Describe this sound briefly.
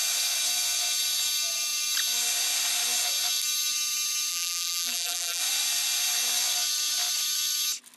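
Milling machine running with an end mill cutting a wrench flat on a steel shaft.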